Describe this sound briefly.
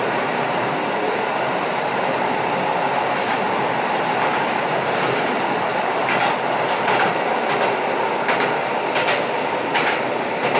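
Running noise inside a KiHa 125 diesel railcar, heard from a seat directly above its diesel engine with the window slightly open: a steady mix of engine and wheel noise.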